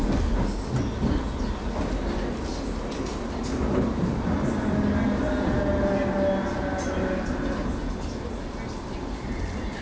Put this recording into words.
On the train near Sandycove and Glasthule station. Train stopping, doors opening and closing.